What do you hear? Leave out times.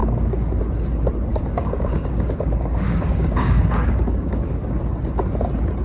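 Typing on a MacBook's laptop keyboard: irregular soft key clicks in quick runs, over a steady low hum of room noise.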